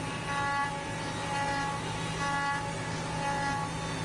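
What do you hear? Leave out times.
Changfeng CF-MASTERT2-28 5-axis CNC router cutting a wooden workpiece.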